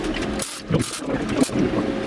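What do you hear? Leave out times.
MIG welder arc crackling in short runs, with brief breaks between the runs, as steel sheet is welded.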